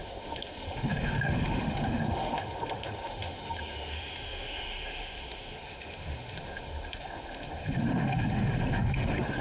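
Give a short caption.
Scuba diver breathing through a regulator underwater.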